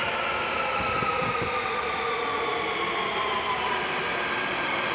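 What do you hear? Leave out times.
Nuremberg U-Bahn train pulling out of an underground station: a steady rumble of wheels on rail, with the drive's whine heard as several tones gliding slowly downward in pitch as the cars pass.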